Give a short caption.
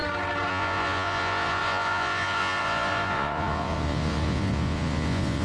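Canadian Pacific diesel freight locomotive blowing its multi-chime air horn in a series of long blasts at a grade crossing, with the diesel engine rumbling underneath.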